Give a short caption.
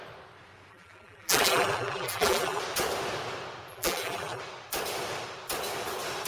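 Ruger SR9c 9mm compact pistol fired shot after shot, about twenty rounds.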